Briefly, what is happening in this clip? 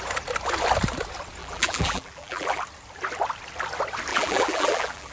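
Shallow water lapping and trickling over rocks, with small splashes and a low rumble.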